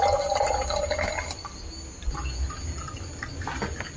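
Liquid poured from a jug into a glass jar, a faint filling trickle that thins out after about a second and a half.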